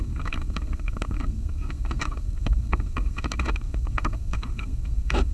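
Wind buffeting the microphone in a steady low rumble, with many short, sharp ticks and knocks scattered through it.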